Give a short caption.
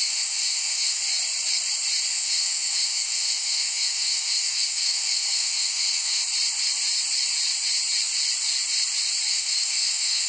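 A steady, high-pitched insect chorus, a dense shrill with a fine rapid pulse that never lets up.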